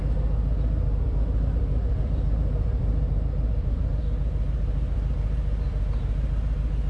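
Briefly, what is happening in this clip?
Motorcycle engine running steadily at low speed in slow stop-and-go traffic, heard from the rider's seat, with a deep pulsing note.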